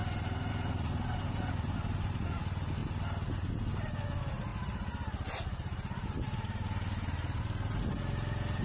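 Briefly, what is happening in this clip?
Small motorcycle engine running as it is ridden.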